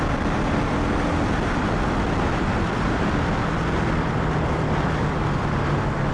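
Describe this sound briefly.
Bajaj motorcycle engine running on the move, with dense noise under it from the ride.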